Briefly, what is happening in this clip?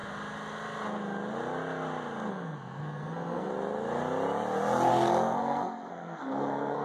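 Shelby GT500's supercharged 5.8-litre V8 accelerating hard at full throttle.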